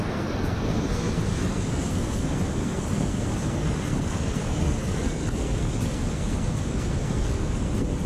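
Whitewater rushing and splashing close around a kayak as it runs a river rapid, a loud steady churn with wind buffeting the paddler's camera microphone.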